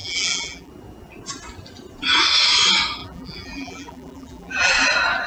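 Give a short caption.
A woman breathing hard from the effort of abdominal crunches.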